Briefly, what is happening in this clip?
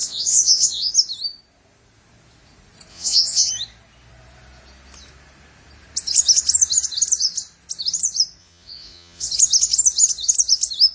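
A caged sunbird of the kind kept as 'kolibri raja' singing in full voice.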